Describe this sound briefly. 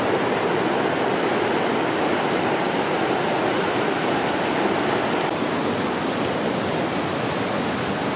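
Rushing water of the Linville River and its falls: a steady, even rush of water over rock.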